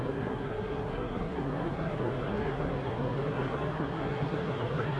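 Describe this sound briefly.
Class 37 diesel locomotive's English Electric V12 engine hauling a test train, approaching and growing steadily louder.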